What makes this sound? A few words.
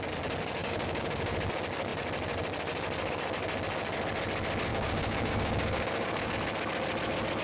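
dragster engine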